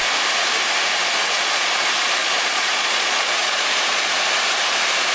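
Small waterfall cascading over boulders: a steady, bright rush of falling water with little deep rumble.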